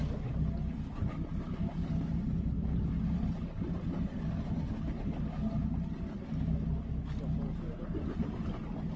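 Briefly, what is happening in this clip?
Small fishing boat's motor running steadily, a low even drone.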